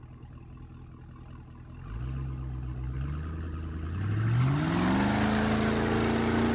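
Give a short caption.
Speedboat engine idling low.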